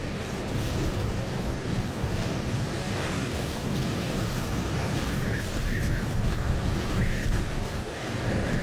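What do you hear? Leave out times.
Hurricane-force wind in a hurricane's back eyewall: a loud, steady rush that swells and eases in gusts and buffets the microphone.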